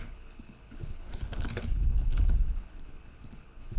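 Typing on a computer keyboard: a run of irregular, fairly quiet keystrokes as code is entered.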